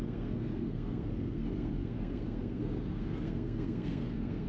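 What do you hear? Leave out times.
Race motorcycle engine idling steadily, a low, even rumble.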